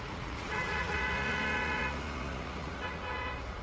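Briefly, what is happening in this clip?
Car horn honking: a quick double toot.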